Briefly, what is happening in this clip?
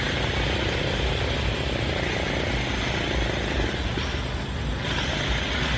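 Steady outdoor background noise: a low rumble under a high hiss.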